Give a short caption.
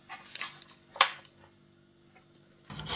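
Kitchen food preparation: scraping and rubbing strokes on a board, in short runs with pauses.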